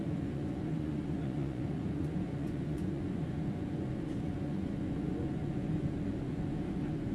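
Inside the cabin of a Boeing 787-8 climbing after takeoff, next to its Rolls-Royce Trent 1000 engine: a steady loud rush of engine and airflow noise with a couple of steady hums in it.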